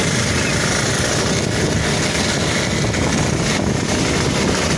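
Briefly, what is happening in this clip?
Motorcycle engines running steadily at cruising speed with road noise, recorded from a moving motorcycle riding among a group of other motorcycles.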